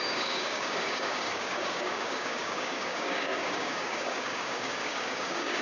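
O scale model freight cars rolling steadily over the layout's track: a continuous rolling rumble with clicks from the rail joints and brief, higher squeals about halfway through and near the end.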